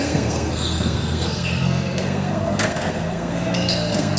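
A football being kicked and bouncing on an indoor court floor, with two sharp knocks about two and a half and three and a half seconds in. Shoes give short high squeaks, and voices sound in the background of a large hall.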